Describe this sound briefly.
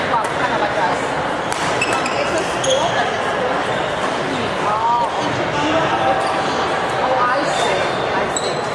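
Badminton rackets hitting a shuttlecock in a rally, with sharp knocks scattered through, over a steady hubbub of voices echoing in a large hall. Shoes squeak on the wooden court at times.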